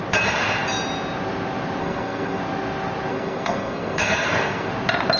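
Hammer striking a steel center punch to peen over the screw ends holding the drive gear on an aluminium clutch basket. Two hard blows ring metallically, one near the start and one about four seconds later, with a lighter tap just before the second and a quick run of light taps near the end.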